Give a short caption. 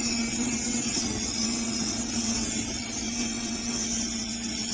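A Dremel-type rotary tool running at high speed, its small abrasive disc grinding the inside edge of a metal ring: a steady motor whine with a grinding hiss over it.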